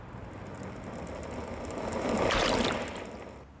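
A loose car tyre rolling along a street, growing louder up to a splash about two and a half seconds in as it runs through a puddle, then fading away.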